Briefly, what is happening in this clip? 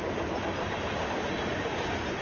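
Two GE diesel-electric locomotives, an ES44AC and an AC44CW, approach and pass at speed.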